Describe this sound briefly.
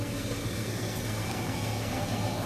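Volvo EW205D wheeled excavator running, its diesel engine with a wavering whine over it as the machine drives.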